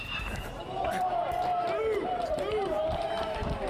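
A baseball bat hits the ball right at the start with a short ringing ping, then players and spectators shout and cheer as the batter runs.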